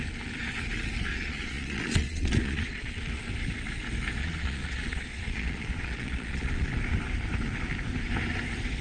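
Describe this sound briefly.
Mountain bike rolling over a rough dirt trail: steady tyre and rumble noise with occasional knocks and rattles over bumps.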